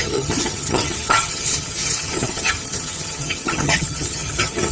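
Chopped cluster beans and ground peanut masala sizzling in oil in a frying pan over a low flame, stirred with a metal slotted spatula whose scrapes and taps against the pan come irregularly over the sizzle, with one sharper clack about a second in.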